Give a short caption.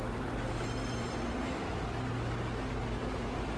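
Steady electrical hum and low rumble of a Seoul Subway Line 1 train standing at the station platform, with a few faint clicks over it.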